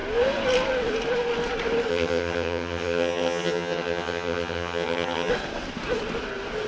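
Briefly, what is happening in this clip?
Electric mountain bike's motor whining, its pitch wavering up and down with pedalling effort, over tyre rumble and wind on a dirt trail.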